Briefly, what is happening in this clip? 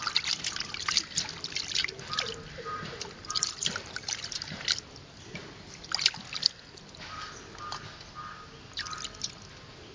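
Water sloshing and dripping in a steel bowl as hands rinse raw dressed quail and pick off feathers.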